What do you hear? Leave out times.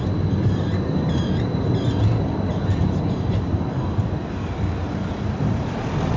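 Electric trams passing close by on street tracks: a steady low rumble of wheels on the rails, with thin high squeals of the wheels now and then.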